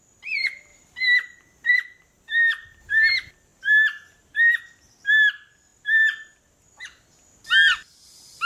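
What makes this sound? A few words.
monkey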